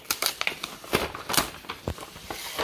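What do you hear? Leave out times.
Brown kraft-paper mailing bag being torn open by hand, the paper rustling and ripping in an irregular run of sharp crackles.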